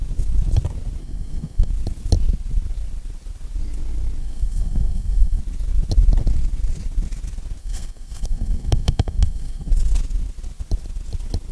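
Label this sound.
handling noise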